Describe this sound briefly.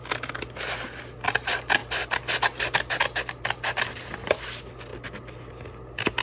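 Scissors cutting paper: runs of short, quick snips with brief pauses as a drawing is cut out along its outline.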